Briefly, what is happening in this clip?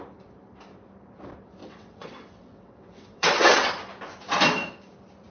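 Clatter of kitchen things being moved and put away while a counter is tidied.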